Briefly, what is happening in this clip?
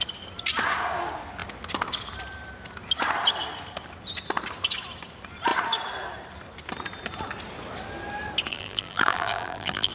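Tennis rallies on a hard court: rackets striking the ball and the ball bouncing, a run of sharp pops throughout.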